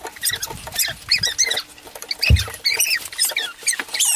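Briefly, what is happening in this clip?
Hand file rasping along the edges of a mahogany handle glued to a steel spatula tang and clamped in a vise, in quick repeated strokes to round the edges over.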